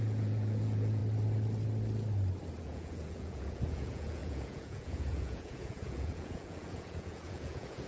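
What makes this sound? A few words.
boat motor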